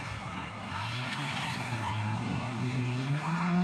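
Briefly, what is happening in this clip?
LS1 V8 in a Nissan 300ZX (Z32) revving up and down again and again as the car slides on a wet skidpan, its tyres spinning on the wet asphalt.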